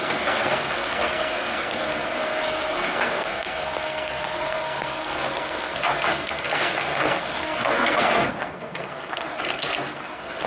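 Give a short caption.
Cat 312B excavator running while its bucket smashes into a wooden house's roof and wall.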